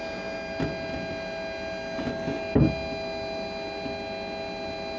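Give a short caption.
Diesel furnace running with a steady hum made of several fixed tones.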